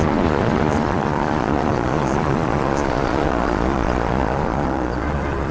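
Loud, steady wind rush and road noise from an electric scooter riding at speed, easing a little near the end as it slows. A low engine drone from a nearby vehicle sounds from about halfway through to near the end.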